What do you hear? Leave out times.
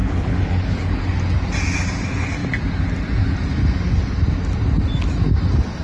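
Road traffic going by.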